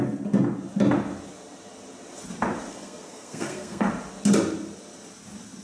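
Seven sharp, irregular knocks, each with a short ring, played as a percussive extended technique in a contemporary piece for cello and organetto.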